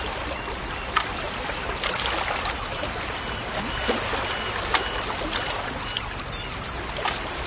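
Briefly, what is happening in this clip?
Continuous ambience of shallow water lapping and trickling, swelling louder a few times, with small scattered splashy ticks.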